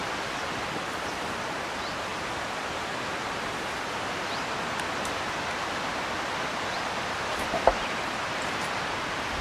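Steady, even rushing noise of the open air, with one short knock about eight seconds in.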